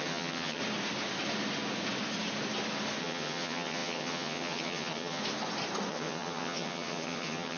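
Escalator running: a steady mechanical hum with a held low tone and light scattered clicks from the moving steps.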